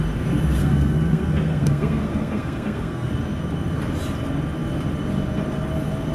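Class 455 electric multiple unit heard from inside a coach as it moves slowly away from a platform: a steady rumble of the wheels and running gear with a few faint clicks. A faint whine rises slightly in pitch over the last few seconds.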